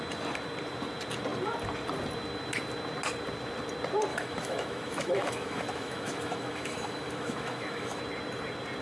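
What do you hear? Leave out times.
A steady electrical hum with a faint, high-pitched continuous tone.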